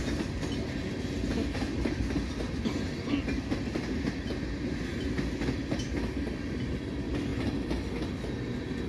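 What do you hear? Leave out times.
Freight cars rolling past at speed: a steady rumble of steel wheels on the rails with clickety-clack as covered hoppers, a boxcar and tank cars go by.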